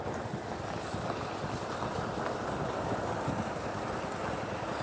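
Vehicle engine running steadily at idle: a low, continuous rumble.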